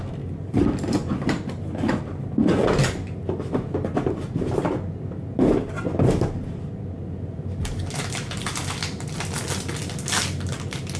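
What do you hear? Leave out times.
Cardboard trading-card boxes being handled and set down, with scattered knocks and taps.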